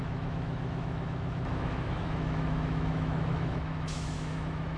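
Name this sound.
semi truck engine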